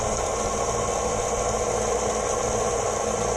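KitchenAid Artisan stand mixer running steadily at a constant speed, its motor and beater working cookie dough in the steel bowl.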